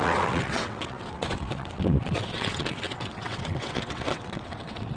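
Scooter rolling over rough ground: a steady wheel rumble broken by a stream of rattles and clicks.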